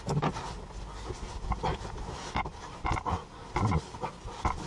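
Irregular short knocks and handling noises, about five or six, as a steel axe on a wooden handle is turned over and set down on a towel-covered bench.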